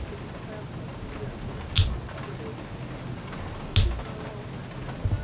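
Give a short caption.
Diamond-painting drill pen setting resin drills onto the sticky canvas, each placement a sharp click.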